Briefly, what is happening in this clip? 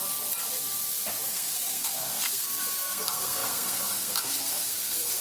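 Shredded cabbage sizzling on a hot steel teppan griddle while metal spatulas mix and scrape through it: a steady frying hiss with frequent short clicks of metal on the griddle.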